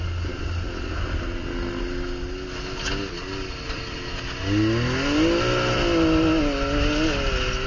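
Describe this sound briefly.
Can-Am Maverick X3 side-by-side's turbocharged three-cylinder engine under way on a gravel track, its pitch rising and falling again and again as the throttle opens and closes, over a steady rumble of tyres on gravel.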